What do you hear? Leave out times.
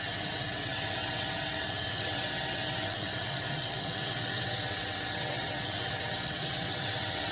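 A wood lathe motor runs steadily while a spinning turned wooden ball is sanded by hand.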